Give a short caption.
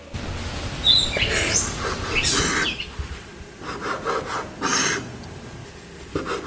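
Santoku knife cutting the crusts off white sandwich bread on a wooden cutting board: crackly scraping strokes through the crust with the blade knocking the board, in three separate bursts.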